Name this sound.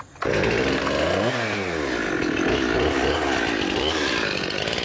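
chainsaw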